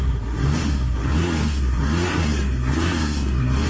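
Honda Vario 110 scooter's single-cylinder fuel-injected engine running and being revved in repeated throttle blips, its pitch rising and falling about once a second. It is running normally, though its engine light had been blinking and the ECU holds a stored fault code 52 for the crankshaft position (CKP) sensor.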